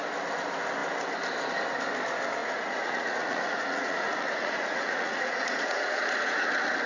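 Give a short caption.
Gauge 1 (1:32 scale) model train running on the layout.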